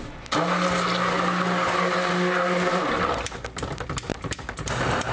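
Epica stick blender running in a plastic bucket of soap batter: a steady motor hum for about three seconds, then a run of clicks and knocks, then the blender hums again at a lower pitch near the end.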